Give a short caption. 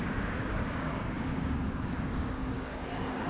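A steady engine drone holding one pitch, over wind rumble on the microphone.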